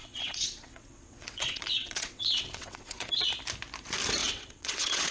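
Packaging of baked goods being handled and opened: scattered crinkling clicks, then two longer rustles near the end.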